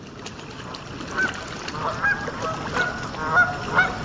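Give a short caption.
Black swans calling.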